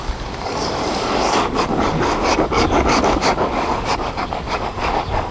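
Polyurethane gun foam (Tytan Euro-Line) being dispensed from a foam applicator gun into a seam between XPS insulation boards. It gives a steady hiss with many small crackles and spits, and the hiss fades near the end.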